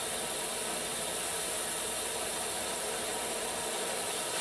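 Ninja Foodi Deluxe pressure cooker hissing steadily as steam escapes past its float valve while it comes up to pressure. The hiss cuts off sharply near the end as the float valve pops up and seals: the cooker has reached pressure.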